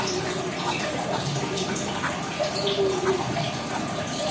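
Steady trickling, dripping water, with a few faint small ticks.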